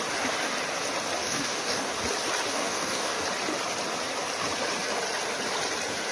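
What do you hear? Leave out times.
Shallow creek water flowing steadily over stones, with water swishing as a gravel-filled classifier sieve is shaken in a plastic tub of water to wash gold down through the mesh.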